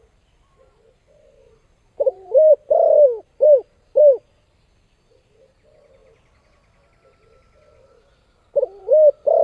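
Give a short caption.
Spotted dove (tekukur) cooing.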